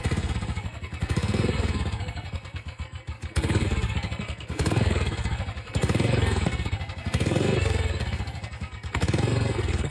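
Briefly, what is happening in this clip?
BSA WD-B40's single-cylinder four-stroke engine running through its new hand-made, sand-bent exhaust and works-style silencer.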